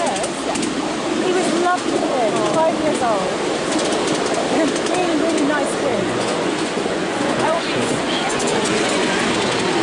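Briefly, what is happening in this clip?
Steady running noise of a miniature railway train ride behind a miniature steam locomotive, with people's voices mixed in.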